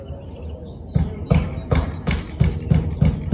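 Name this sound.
dog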